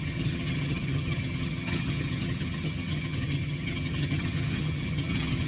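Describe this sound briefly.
Several cruiser motorcycles running steadily at low speed in a slow group ride.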